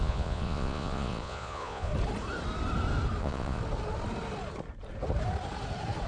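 Sur-Ron electric dirt bike's motor whining, its pitch rising and falling with the throttle, over rough wind and trail noise; the sound briefly dips about five seconds in.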